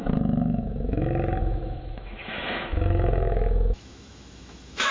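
A deep, rumbling roar in a muffled, low-fidelity recording, which cuts off abruptly about three and a half seconds in. About a second later comes a high, wavering voice.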